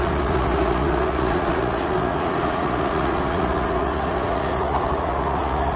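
Steady machine hum and low rumble, with a few faint steady tones riding on it.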